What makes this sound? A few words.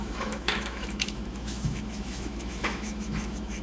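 marker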